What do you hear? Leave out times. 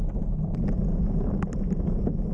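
Wind buffeting the microphone of a bike-mounted action camera, with gravel-bike tyres rolling over dirt and grass tracks at race speed.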